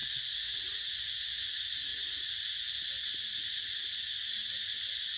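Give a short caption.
Dense, steady chorus of insects.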